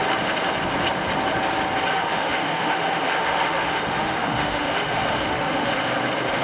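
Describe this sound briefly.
Twin-turbine rescue helicopter in flight, moving away: steady rotor noise under a high, constant turbine whine.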